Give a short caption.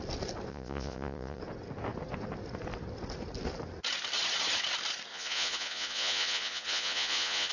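Wind and road noise on a bicycle-mounted camera's microphone, a steady rumble with scattered faint clicks.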